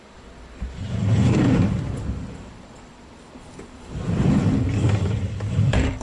Sound effects > Objects / House appliances
opening and closing sound of a desk drawer
close, opening, desk, open, furniture, cabinet, sliding, drawer, kitchen